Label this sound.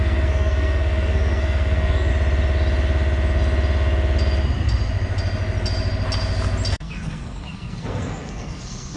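diesel locomotive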